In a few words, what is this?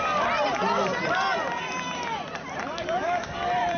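crowd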